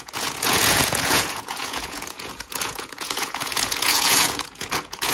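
Paper and clear plastic packaging crinkling and rustling as a clothing parcel is opened and the wrapped knit cardigan handled. It is loudest about a second in and again near the end.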